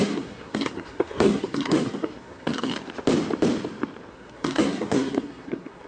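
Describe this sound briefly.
A fireworks battery firing shot after shot.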